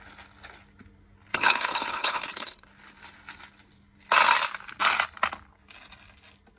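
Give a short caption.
Snail shells clattering into a stainless-steel frying pan in a few handfuls.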